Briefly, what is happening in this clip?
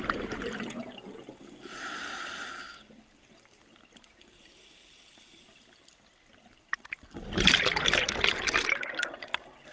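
A scuba diver breathing through a regulator.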